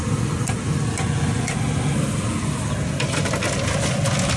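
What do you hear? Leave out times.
Cauliflower pakoras deep-frying in a large iron kadai of hot oil: a steady sizzle over a low rumble, with a quick run of taps and scattered clicks and scrapes of a metal slotted spoon against the pan.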